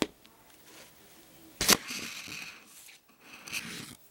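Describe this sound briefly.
Handling noises on a tabletop: a paper napkin crinkling and rustling and small objects being knocked and slid about.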